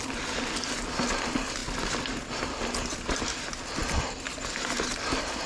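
Mountain bike riding down a dirt singletrack: tyre noise on dirt with irregular clatter and knocks from the bike over bumps, and a heavier thump about three and a half seconds in.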